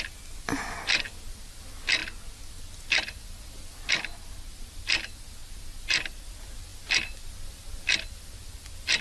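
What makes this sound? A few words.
pocket watch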